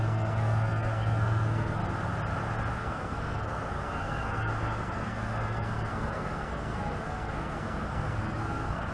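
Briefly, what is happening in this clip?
A steady low rumble that swells and eases throughout.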